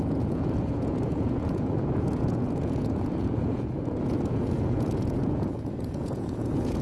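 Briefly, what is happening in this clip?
Steady rumble of a moving vehicle on a concrete road, with wind rushing over the phone's microphone.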